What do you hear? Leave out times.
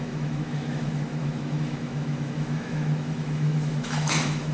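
A steady, low machine hum runs on inside a steel tank.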